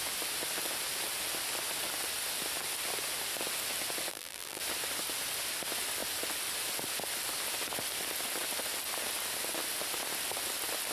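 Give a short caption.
Steady rain falling on the leaves of a woodland canopy, an even, unbroken hiss of dense patter.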